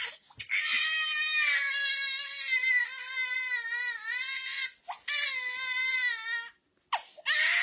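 A baby crying hard for a mobile phone: three long, wavering wails with short breaths between them, the last one the loudest.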